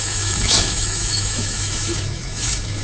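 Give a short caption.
Thin fish curry sizzling quietly in an aluminium kadai, with a couple of light taps against the pan.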